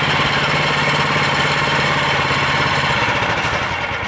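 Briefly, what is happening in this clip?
Woodland Mills HM130 bandsaw mill running, its gas engine humming steadily under load as the band blade cuts a narrow beech board.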